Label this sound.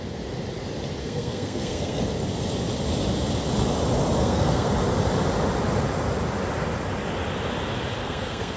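ocean waves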